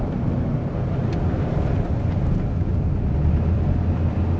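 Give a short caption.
Steady low rumble of a car driving, heard from inside the cabin: road and engine noise that starts abruptly at the opening.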